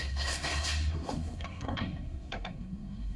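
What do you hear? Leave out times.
Metal spanner clicking and clinking on a tight nut at a steering tie rod end as it is fitted and worked, a string of irregular light ticks.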